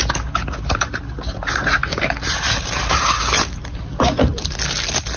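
A white cardboard box being slid open by hand: a sharp tap at the very start, small clicks, then the paperboard scraping and rustling. Near the end comes the rustle of the white wrapping around the endomotor handpiece as it is lifted out.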